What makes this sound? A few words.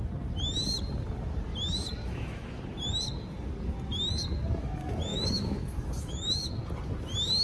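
hawk chick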